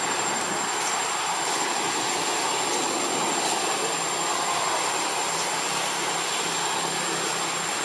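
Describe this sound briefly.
Steady forest background hiss with a constant thin high-pitched tone running over it; no distinct animal calls stand out.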